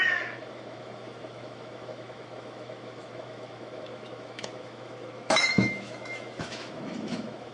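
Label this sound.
cat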